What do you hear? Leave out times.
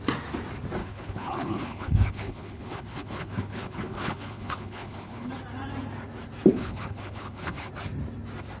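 Cloth scrubbing and wiping back and forth over a car's plastic interior door panel, a fast, irregular rubbing.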